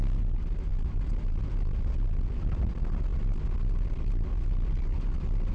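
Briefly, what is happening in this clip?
Loud, steady low rumble of an Airbus A380 in flight or on the takeoff run, heard inside the passenger cabin: jet engine and airflow noise.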